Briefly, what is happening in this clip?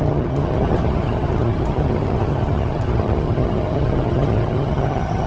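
Running sound of a Hankyu 8000 series electric train with Toshiba GTO-VVVF traction control: a steady rumble of wheels on rail with a few knocks.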